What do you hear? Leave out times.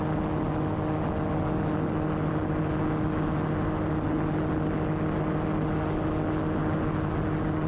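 Gyroplane engine and pusher propeller running steadily in flight, one even drone that holds its pitch throughout.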